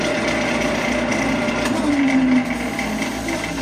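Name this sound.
wood lathe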